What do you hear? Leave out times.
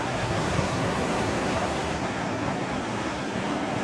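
Sea surf washing over a rocky shore.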